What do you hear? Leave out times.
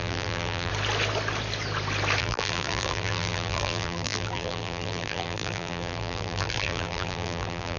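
Water trickling and splashing steadily, with a few louder splashes, over a steady low hum.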